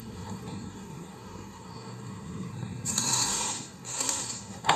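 Cardboard laptop box being handled on a stone countertop: a rustling scrape as it is slid about three seconds in, then a sharp tap near the end, over a low steady hum.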